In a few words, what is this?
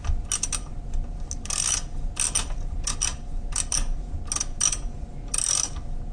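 ratchet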